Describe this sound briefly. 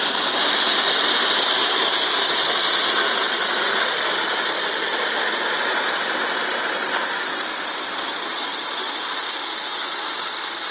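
Accucraft Emma live-steam garden-scale locomotive running past with its train.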